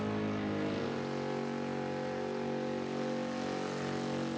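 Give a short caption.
Square-body pickup truck engines at full throttle under heavy load, pulling a weight-transfer sled.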